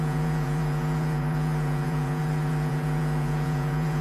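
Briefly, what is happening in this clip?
Loud steady electrical hum made of several fixed tones in the chamber's sound feed, a fault that comes up while a video is being cued for playback.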